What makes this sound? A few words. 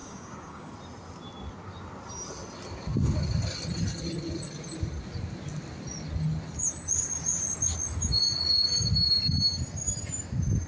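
outdoor ambience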